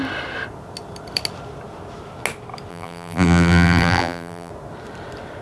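A man grunting with effort as he squeezes multitool wire cutters onto a heavy nail: a short grunt at the start and a longer strained grunt with falling pitch a little past halfway. In between, a few small metallic clicks and one sharp click come from the cutter jaws on the nail.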